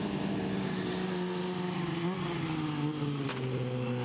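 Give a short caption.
Sport motorcycle engine revving through wheelie and stoppie stunts.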